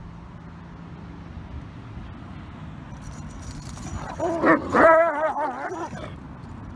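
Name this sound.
dog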